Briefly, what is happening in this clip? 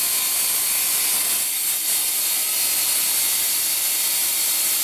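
DeWalt wet tile saw running steadily, its blade cutting a long angled line through a 12x24 porcelain tile.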